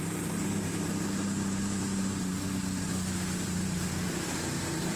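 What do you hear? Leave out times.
Outboard motor of an inflatable boat running under way at speed, a steady engine hum mixed with a rushing hiss of wind and water.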